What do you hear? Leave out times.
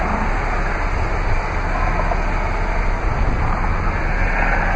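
Steady background noise of an outdoor lot.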